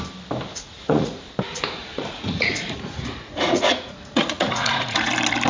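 A run of footsteps on hardwood stairs, sharp separate steps. Near the end comes water pouring into a plastic cup from a refrigerator door dispenser, over the dispenser's low hum.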